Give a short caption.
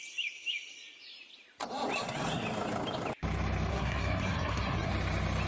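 Birds chirping throughout.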